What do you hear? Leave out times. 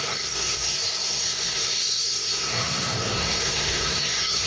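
Baldor bench buffer motor running with a steady whine while a knife is pressed against its spinning buffing wheel, giving a loud rushing rub. The rubbing breaks off briefly several times as the blade is lifted and put back to the wheel.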